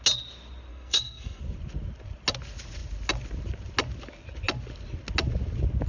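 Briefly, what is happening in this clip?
A sledgehammer pounding a steel T-post into the ground, about ten blows.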